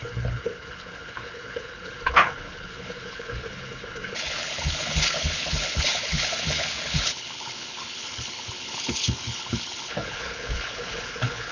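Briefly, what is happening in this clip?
Cooking in a frying pan: oil sizzling around cherry tomatoes, brie and herbs, and a wooden spoon stirring and scraping.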